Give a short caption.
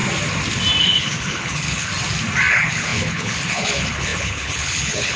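Water from a garden hose spraying and splashing steadily onto a bull's hide and the wet concrete floor.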